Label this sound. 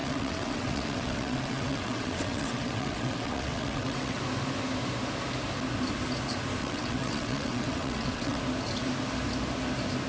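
water tap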